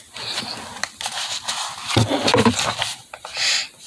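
Paper rustling and handling noise as an open paperback is lowered from in front of the camera, with a louder bump about two seconds in.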